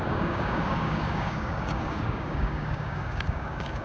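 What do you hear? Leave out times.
Steady outdoor background rumble.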